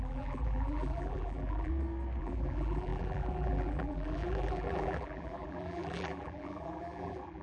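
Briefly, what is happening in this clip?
Drift cars' engines being revved hard, the engine note rising and falling again and again as the cars slide, with tyre squeal.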